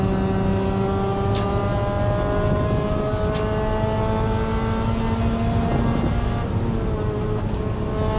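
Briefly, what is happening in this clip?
Spec MX-5 (NC Miata) race car's four-cylinder engine under load, its pitch climbing as it accelerates.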